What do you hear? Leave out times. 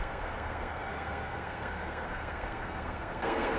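Diesel railcars idling at a station, including a KiHa 40-series railcar, a steady engine rumble.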